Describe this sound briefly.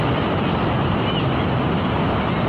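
Steady, even rushing of surf and moving water, with no breaks or single events standing out.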